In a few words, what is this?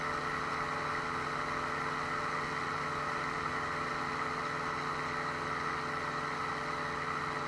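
aircraft engine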